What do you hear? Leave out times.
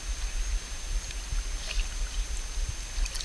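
Low, uneven rumble of wind buffeting the microphone, with scattered faint clicks and ticks from handling the fly rod and line.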